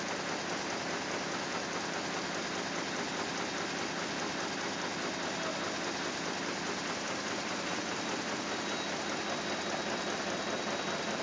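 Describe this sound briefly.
Heidelberg Speedmaster XL 106 sheetfed offset press, six printing units plus a coating unit, running at full production speed of 18,000 sheets an hour: a loud, dense, steady mechanical running sound.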